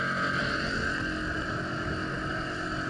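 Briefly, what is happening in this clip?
Tohatsu outboard motor running at speed, pushing the dinghy along.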